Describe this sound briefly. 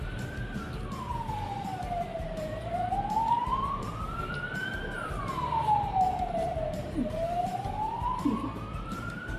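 A siren wailing.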